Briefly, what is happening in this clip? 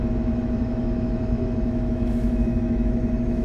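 MAN Lion's City G CNG articulated bus heard from inside the cabin: the engine and Voith automatic gearbox running with a steady hum and whine that hold an even pitch.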